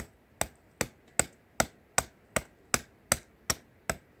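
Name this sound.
hammer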